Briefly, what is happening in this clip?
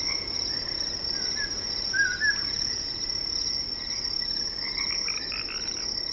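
Night forest ambience: a steady, high, pulsing cricket trill.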